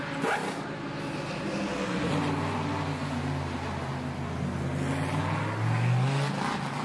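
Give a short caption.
Audi R8 LMS GT3's V10 engine running in the pit box, its revs rising and falling.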